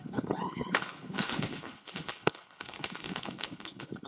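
Firecrackers going off in an irregular string of sharp cracks and pops, with a short rising whistle about half a second in.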